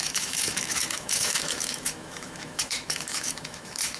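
Hard plastic parts of a Transformers Prime Deluxe Ratchet action figure clicking and rattling as its legs and feet are unfolded during transformation: scattered sharp clicks with light scraping, a little quieter in the middle.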